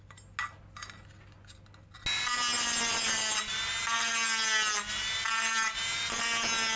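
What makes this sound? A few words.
power tool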